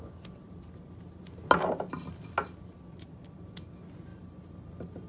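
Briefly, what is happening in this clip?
A small screwdriver backing out the tiny side screws of a 3D-printed ligature: scattered light clicks and taps.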